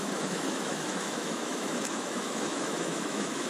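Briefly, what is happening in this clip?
River water rushing over rocks in a shallow rapid.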